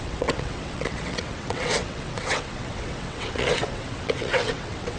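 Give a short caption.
Plastic acrylic paint tube handled and pressed against a painted canvas.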